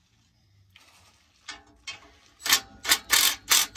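Cordless impact tool hammering on an exhaust header collector bolt, driven in a quick run of short trigger bursts that starts about two and a half seconds in, after a couple of faint clicks from the socket being fitted.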